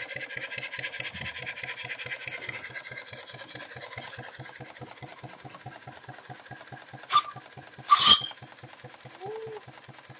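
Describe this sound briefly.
3-inch scale Marshall traction engine running under steam.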